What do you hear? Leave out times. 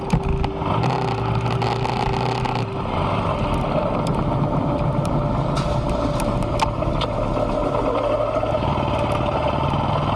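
Motorcycle engine running while riding along a street.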